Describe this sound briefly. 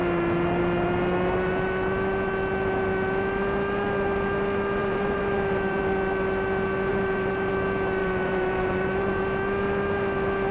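Brushless motor and 6x3 propeller of a Wing Wing Z-84 flying wing, a Multistar Elite 2204 motor, droning steadily in cruise, picked up by the aircraft's onboard video link.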